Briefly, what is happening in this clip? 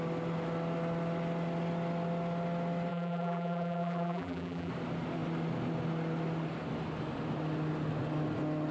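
VW Scirocco Mk1 GT's four-cylinder engine at race pace, heard from inside the cabin.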